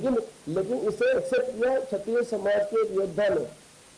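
A man speaking into a microphone, loud, over a steady hiss, with a short pause about half a second in.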